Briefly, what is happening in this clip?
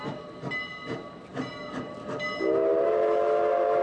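Chicago & North Western No. 1385, a 4-6-0 steam locomotive, sounds its chime whistle in a long, long, short, long pattern, the grade-crossing signal. Behind the whistle, a bell rings with steady regular strokes and steam hisses. After the last blast the locomotive works off with exhaust chuffs.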